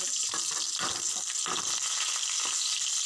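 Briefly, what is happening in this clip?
Coconut oil sizzling as shallots, curry leaves and dried red chillies fry for a tempering.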